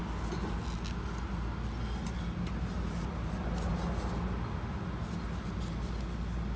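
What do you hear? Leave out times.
A steady low hum, with a few faint light clicks and rubs of handling as a gloved hand fits a clear plastic bleed hose onto a brake caliper's bleeder screw.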